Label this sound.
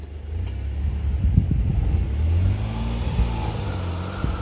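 car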